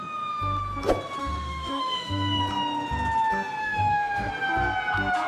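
Emergency vehicle siren sounding a slow wail, its pitch falling steadily and smoothly, with a brief click about a second in.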